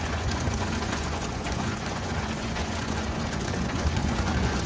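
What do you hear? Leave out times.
Fishing boat's engine running steadily, a constant low drone under a steady hiss of rushing water.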